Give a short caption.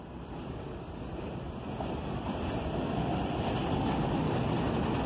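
Subway train noise building steadily from a low rumble to a loud, steady rush of wheels on rail.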